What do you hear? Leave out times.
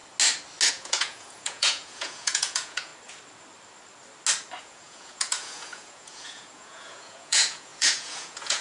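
Torque wrench clicking as it tightens the ARP 2000 head studs on an RB25DET cylinder head to the final 90 ft-lb stage. About a dozen sharp clicks come at uneven spacing, some in quick pairs, one or more for each stud as it reaches torque.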